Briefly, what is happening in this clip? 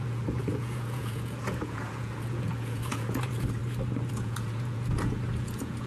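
Boat engine idling with a steady low hum, with scattered light metallic clinks from the climbing gear and rope.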